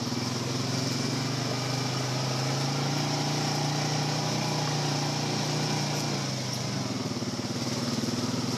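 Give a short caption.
Quad ATV engines running as they ride along a dirt trail.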